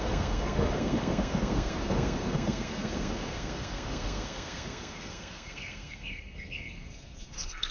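Thunderstorm: a low rumble of thunder over the hiss of rain, dying away over the second half. A few bird chirps come in near the end.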